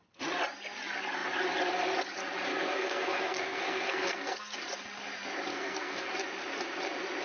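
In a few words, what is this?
immersion blender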